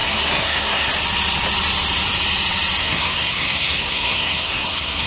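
Band sawmill running: a steady hiss from the spinning blade over a constant low hum from the drive.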